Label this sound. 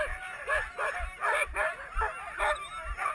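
dogs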